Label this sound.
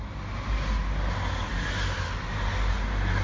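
passing train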